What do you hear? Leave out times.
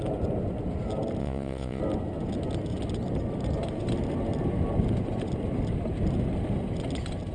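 Mountain bike riding over a rough dirt forest trail, heard close up from the bike: a steady rumble of tyres on dirt with the frame and drivetrain rattling.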